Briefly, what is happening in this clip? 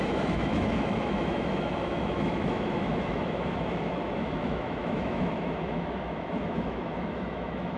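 521 series electric multiple unit running along the platform and away, with steady wheel-on-rail rumble.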